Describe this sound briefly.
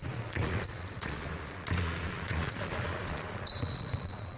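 Basketball bouncing on a hardwood court and players' sneakers squeaking as they cut and guard in a basketball drill, with thuds and short high squeaks echoing in a large sports hall.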